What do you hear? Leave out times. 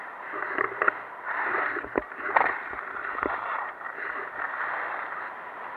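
Skis sliding and scraping over hard-packed snow as a steady hiss that swells and eases.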